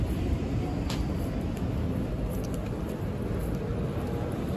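City street ambience: a steady low rumble of road traffic, with a single sharp click about a second in.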